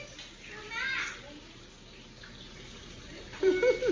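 A young child's voice in a few short utterances: one at the start, one about a second in, and one near the end. Between them is only a faint steady hiss.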